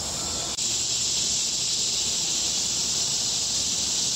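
Steady high-pitched hiss over faint low background noise, with a small click about a second in.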